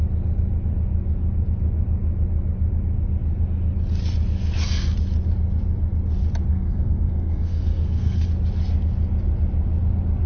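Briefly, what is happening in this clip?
Steady low engine drone with a constant hum, heard from inside a car's cabin.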